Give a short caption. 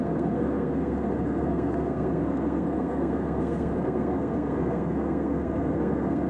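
Steady cabin noise of an Airbus A320 airliner in cruise, heard from a seat over the wing: the engines and rushing airflow make a constant low, dull rumble that does not change.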